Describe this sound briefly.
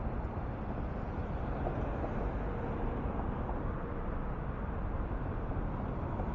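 City street traffic at an intersection: cars driving past with a steady rumble.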